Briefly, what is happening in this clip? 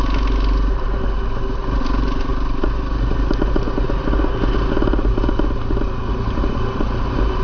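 A 450cc single-cylinder four-stroke dirt bike engine running loud and steady.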